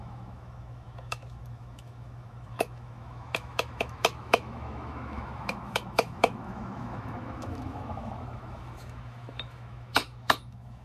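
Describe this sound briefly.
Small metal U-joint parts clicking and clinking against each other in the hands.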